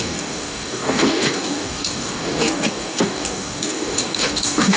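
Dogs moving and nosing about in snow: faint, irregular crunches and small ticks, coming more often toward the end.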